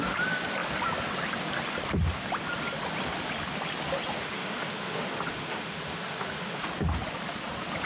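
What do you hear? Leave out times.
Water swishing and lapping along a canoe's hull on a moving river, broken by several sharp low knocks on the hull and a couple of splashes.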